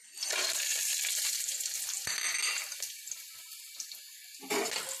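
Whole spices (cardamom pods, black peppercorns, bay leaves, cinnamon, cloves and dried red chilli) dropped into hot oil in a stainless steel pot, the oil sizzling up each time a handful goes in: about half a second in, again at the middle with a sharp click, and again near the end, dying down in between.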